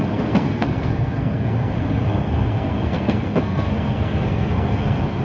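Steady running rumble of a passenger train heard from inside the carriage, with a few faint clicks about half a second in and again a little past three seconds.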